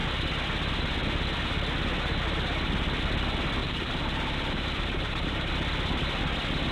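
Truck-mounted pneumatic air hammer drilling through solid rock: a loud, unbroken rattle of rapid blows and rushing exhaust air, with the rig's engine running underneath.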